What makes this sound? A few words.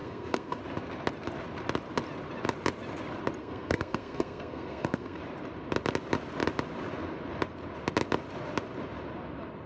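fireworks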